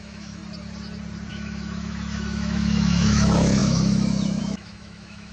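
A motor engine passing close, with a steady low hum that swells over about three and a half seconds and then cuts off abruptly about four and a half seconds in.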